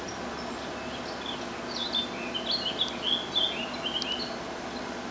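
Songbird twittering: a quick run of short high chirps starting a little over a second in and lasting about three seconds, over a steady low background hum. The birdsong comes from a garden wildlife video playing on a computer monitor.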